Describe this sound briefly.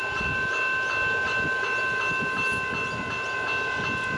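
A diesel locomotive approaching with its engine running under load, while its horn sounds a long, steady chord through most of the stretch.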